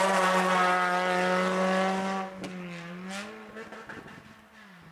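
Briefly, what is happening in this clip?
A rally car's engine drives through a tarmac hairpin.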